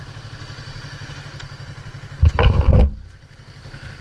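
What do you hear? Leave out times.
Motorcycle engine running at low revs as the bike rolls slowly up to a traffic light, a steady low rumble.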